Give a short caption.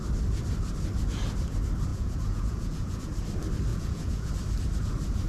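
A hand stroking a long-haired cat's thick fur close to the microphone: a steady rubbing rustle over a low rumble.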